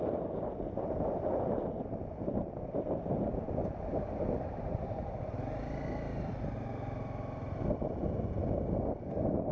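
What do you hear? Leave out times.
Honda CBR300R's single-cylinder engine running while ridden at low speed.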